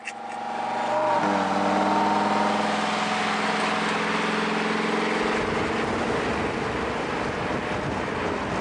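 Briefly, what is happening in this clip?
Lamborghini Huracán's V10 engine running as the car drives along at steady speed.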